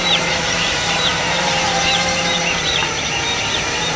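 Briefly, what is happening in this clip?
Steady, distant hum of a small electric drone airplane's motors and propellers, wavering slightly in pitch.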